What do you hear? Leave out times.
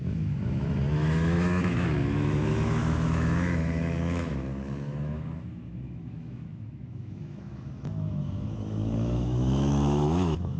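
Supermoto race motorcycles revving and passing, their engine notes repeatedly rising in pitch under acceleration and falling away as riders shift or go by. Loudness swells and fades several times as the bikes come and go.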